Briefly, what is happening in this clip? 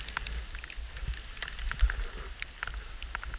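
Skis sliding over snow.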